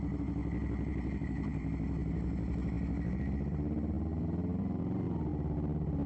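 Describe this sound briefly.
Motorcycle engine running while ridden, heard from on the bike, loud and steady.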